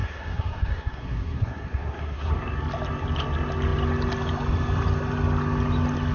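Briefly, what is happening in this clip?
Wind buffeting the microphone over open water.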